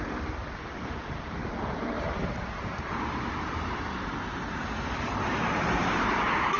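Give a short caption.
Road traffic passing at the roadside: cars and a lorry driving by with engine and tyre noise.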